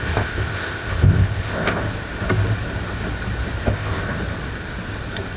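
Herd of wild boar feeding close by: intermittent low grunting and snuffling, with a few sharp ticks.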